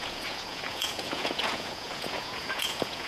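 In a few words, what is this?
knock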